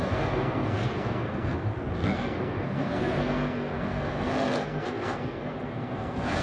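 Scooby-Doo monster truck's engine running and revving hard through a freestyle run, heard from the stands of a domed stadium.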